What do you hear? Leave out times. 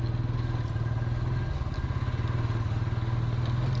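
Motorcycle engine running steadily under way.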